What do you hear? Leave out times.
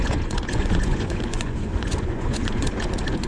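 Joyor Y6S electric scooter riding over a sandy forest dirt track: a steady rumble of tyres on rough ground, with scattered sharp knocks and rattles as it hits bumps.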